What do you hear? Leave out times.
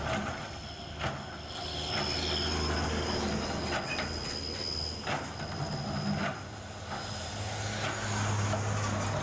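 Komatsu PC200 diesel hydraulic excavator running as its bucket scrapes and knocks on broken asphalt, with sharp clanks scattered through.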